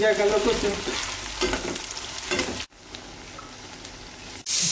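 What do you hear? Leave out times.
Chopped onions and whole dried red chillies frying in hot oil in a kadai, with a spatula stirring and scraping the pan through the crackle.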